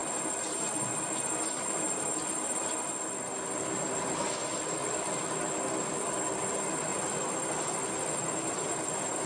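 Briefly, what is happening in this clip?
Toilet roll / kitchen towel rewinder line running: steady mechanical noise of the paper converting machinery, with a faint high whine running through it.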